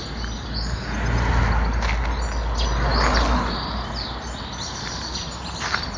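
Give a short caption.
Rural outdoor ambience.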